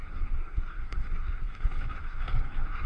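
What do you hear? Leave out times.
Downhill mountain bike riding fast down a dirt-and-gravel trail: wind buffeting the microphone and the tyres rumbling over the stones, with a steady buzz throughout and scattered sharp clicks and knocks as the bike rattles over bumps.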